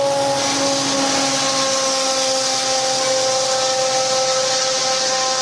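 Union Pacific diesel freight locomotives approaching and passing with the horn held, a steady chord of several notes that sags slightly in pitch as they go by. Under it runs the hiss and rumble of the train rolling on the rails.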